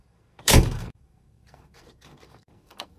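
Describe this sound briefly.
Van door latch clicking and a sharp knock.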